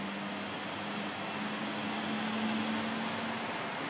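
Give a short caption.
CT scanner running a scan.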